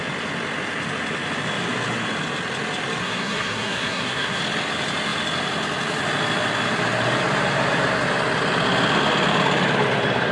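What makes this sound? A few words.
van engine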